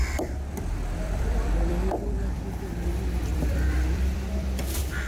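Large knife chopping through chunks of yellowfin tuna onto a wooden chopping block: three sharp chops, roughly two seconds apart, over a steady low rumble. The sound cuts off abruptly near the end.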